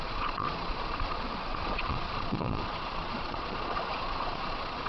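Water lapping and swishing around a kayak on a river, with a few short splashes or knocks. The loudest is a thump about two and a half seconds in.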